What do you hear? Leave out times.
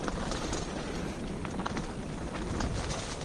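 Wind buffeting the microphone of a bike-mounted camera, with tyres crunching over loose stones and the bike rattling on a rough, rocky trail descent. Frequent sharp clicks and knocks from the stones and bike parts sit over the steady rush.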